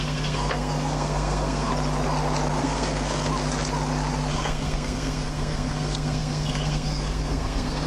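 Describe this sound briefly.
Birds calling with short, scattered chirps over a steady background hiss and a low, constant hum.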